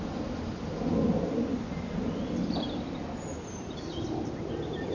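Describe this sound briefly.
Outdoor ambience.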